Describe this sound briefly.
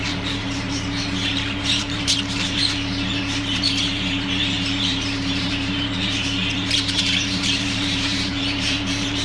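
Budgerigars chattering: a continuous warble of quick chirps, clicks and short squawks, now and then louder, over a steady low hum.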